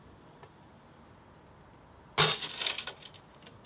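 A 3D-printed PLA-HF layer-adhesion test piece snapping under a hand pull against a hanging scale: one sharp crack about two and a half seconds in, followed by light clinking for under a second.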